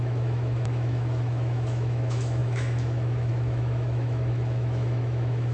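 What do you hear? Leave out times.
A steady low mechanical hum, like a fan or cooler running, holding one level throughout, with a few faint clicks and taps over it.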